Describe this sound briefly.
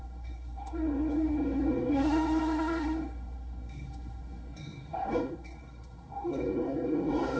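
Multi-chime air horn of an EMD GP-38 diesel locomotive sounding the grade-crossing pattern as it passes.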